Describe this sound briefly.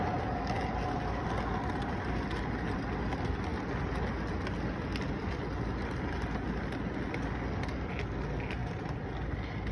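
Model train running on its track: steady rolling and rattling of the wheels with many small clicks, under a faint electric motor hum.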